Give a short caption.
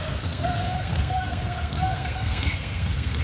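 Sound of a basketball game in a gym: a ball bouncing on a hardwood court and players calling out to each other, over a steady low rumble of the hall.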